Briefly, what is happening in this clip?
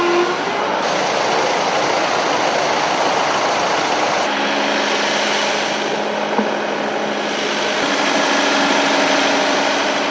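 Steady outdoor street noise with an engine running, the sound changing abruptly several times where the footage is cut.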